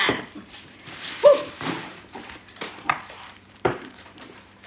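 Plastic bubble-wrap packaging rustling and crinkling as it is handled, with scattered sharp clicks and crackles. A short exclamation, "ah", is the loudest sound, about one and a half seconds in.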